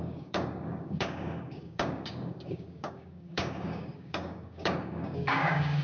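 Hand hammer striking metal at the foot of a core-drilling machine's stand, about eight sharp blows at a steady pace, fixing the stand to the concrete slab. A louder rustling noise follows near the end.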